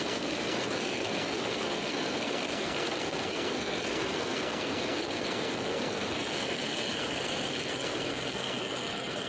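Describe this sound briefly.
Motorcycle riding at road speed, heard through a bike-mounted action camera: steady wind rush over the camera with the engine running underneath, swelling and easing through the bends.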